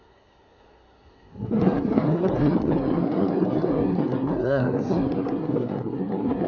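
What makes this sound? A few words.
wind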